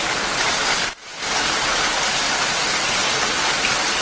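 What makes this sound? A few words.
noise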